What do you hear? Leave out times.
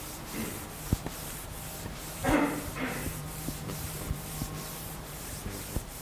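Chalk writing on a chalkboard: scratchy strokes and short taps of the chalk against the board, over a steady low room hum.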